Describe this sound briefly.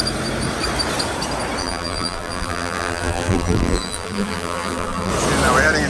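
Road traffic passing close by.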